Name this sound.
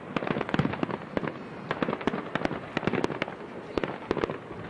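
fireworks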